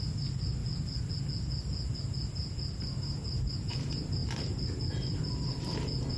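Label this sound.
cricket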